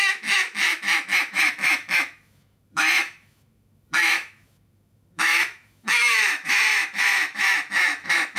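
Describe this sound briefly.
Mouth-blown duck call sounding hen-duck quacks.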